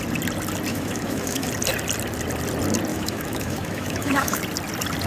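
Shallow river water splashing and trickling around people wading through it, with many small scattered splashes.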